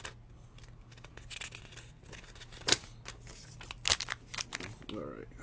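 Foil trading-card packs crinkling and clicking as they are handled and stacked on a table, with irregular sharp clicks, the loudest about two and a half seconds in and another about a second later.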